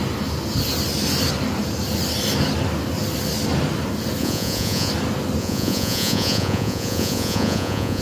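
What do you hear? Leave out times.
Victor V9 600 W commercial bagged vacuum cleaner running steadily with a constant whine.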